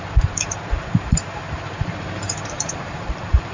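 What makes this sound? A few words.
computer mouse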